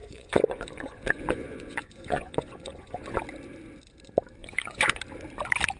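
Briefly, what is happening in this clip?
Muffled underwater water noise: gurgling and sloshing.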